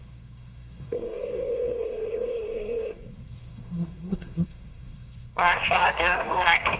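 Telephone ringback tone: one steady ring of about two seconds as a call is placed. The call then connects and a voice comes on the line about five seconds in.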